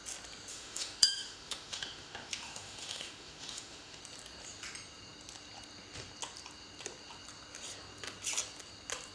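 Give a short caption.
Chopsticks, spoons and serving tongs clinking and tapping against plates, bowls and a metal serving tray during a meal, in irregular light clicks with a few sharper clinks. A faint steady hum runs underneath.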